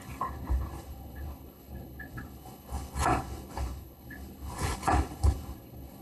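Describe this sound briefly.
Kitchen knife chopping a peeled loofah into chunks on a wooden cutting board.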